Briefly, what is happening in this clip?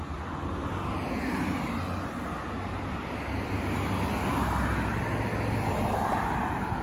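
Road traffic, with cars passing now and then, each swelling and fading over a steady low rumble.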